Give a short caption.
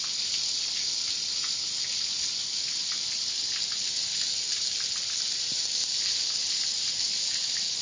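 Car wash water jets spraying steadily, an even loud hiss of water that does not let up.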